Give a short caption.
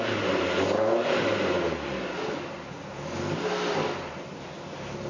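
Chevrolet Corsa 2.0 eight-valve engine idling and being revved in a series of blips.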